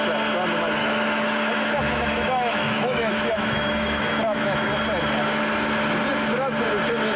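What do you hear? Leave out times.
A loud, steady machine drone with a constant high whine, with men talking over it.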